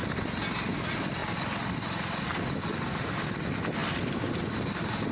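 Motorcycle engine running close by, a steady, rough noise.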